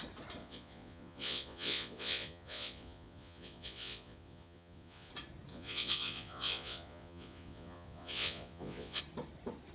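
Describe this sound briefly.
Socket ratchet wrench clicking in short runs, stroke after stroke, as bolts are tightened.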